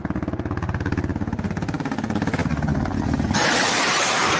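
Ka-52 attack helicopter's coaxial rotors beating in a rapid, even pulse as it passes low overhead. About three and a half seconds in, a sudden loud, steady rushing hiss breaks in as it launches a salvo of unguided rockets.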